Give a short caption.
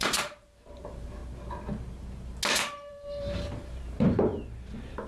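Pneumatic nail gun firing nails into a pine birdhouse to fix its bottom in place.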